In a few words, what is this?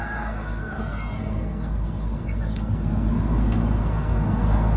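rooster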